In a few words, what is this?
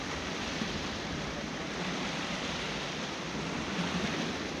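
ocean waves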